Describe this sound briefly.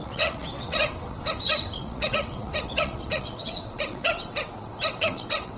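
A flock of banded stilts calling.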